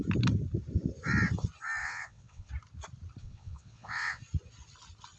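A crow cawing: four short calls spread over a few seconds, the first two close together. A low rumble fills the first couple of seconds.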